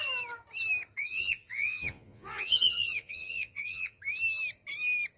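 A baby rabbit screaming: a run of short, high-pitched squeals, about two a second, each rising and then falling in pitch, with a brief pause about halfway through.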